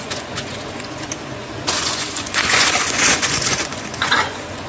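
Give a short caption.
Thin plastic spice bags crinkling as whole spice seeds are poured from them into glass jars.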